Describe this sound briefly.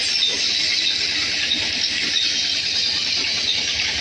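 Large belt-driven band saw running and cutting through a log, a steady high-pitched hiss and squeal with a regular light ticking.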